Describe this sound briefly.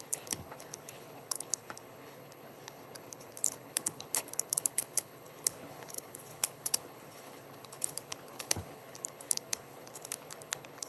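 Needle-nose pliers pulling 3D-printed nylon support material out of a printed nylon latch in chunks.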